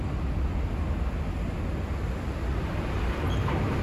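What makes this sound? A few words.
truck engine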